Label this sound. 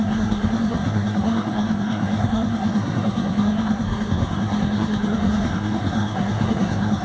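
motorcycle engine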